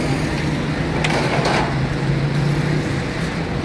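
Steady low rumble with a constant hum, with a few faint brief knocks around the middle.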